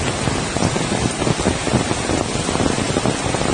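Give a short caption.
Heavy tropical rain falling steadily, a dense, even hiss of countless drops.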